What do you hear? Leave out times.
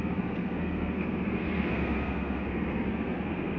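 Toyota Land Cruiser 70 cruising at steady road speed, heard from inside the cabin: an even engine drone with road and tyre noise.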